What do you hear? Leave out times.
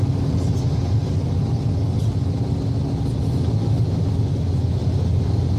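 Jet airliner cabin noise in flight: a steady, loud low rumble of engines and rushing air, with a steady hum running through it.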